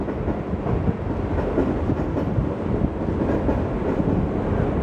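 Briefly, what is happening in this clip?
A train running along the tracks, its wheels rumbling on the rails, with wind buffeting the microphone.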